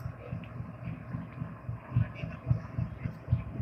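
GEU-40 diesel-electric locomotive passing slowly, its engine running with a low rumble that throbs about twice a second.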